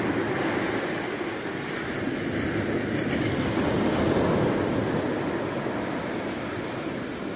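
Small sea waves breaking and washing up over a sandy shore: a steady rushing surf that swells a little about halfway through and eases off near the end.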